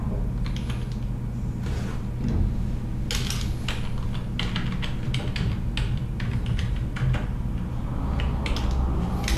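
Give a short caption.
Computer keyboard typing: irregular keystrokes coming in quick clusters, over a steady low hum.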